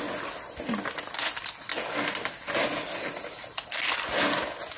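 Insects trilling steadily in two high pitches, with a few brief noises over them, the loudest about four seconds in.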